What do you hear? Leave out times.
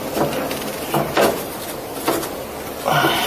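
Light metal clicks and clinks from a washer and hairpin clip being fitted onto the deck lift bracket of a Craftsman GT18 garden tractor.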